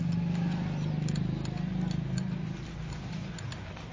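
Small, scattered metal clicks and taps as fingers work the blade and its fixing nuts loose in the drum of an electric hand planer, over a steady low hum.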